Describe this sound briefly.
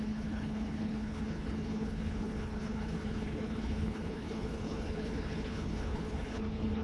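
Farm machinery engines running steadily.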